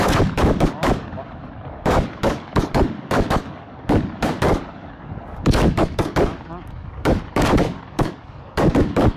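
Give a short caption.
Fireworks firing at close range.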